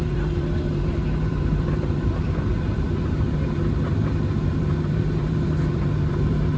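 Cabin noise of a Boeing 737-700 taxiing, heard from a window seat over the wing: the steady hum and rumble of its CFM56-7B engines at taxi power.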